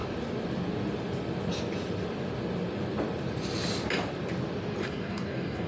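Potter's wheel running with a steady hum while a ribbon trimming tool scrapes leather-hard clay from the base of a bowl, with a few faint clicks and one sharper tick about three and a half seconds in.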